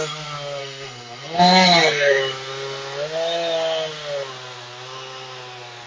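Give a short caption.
Chainsaw running at speed, its pitch sagging and rising, with several louder revs.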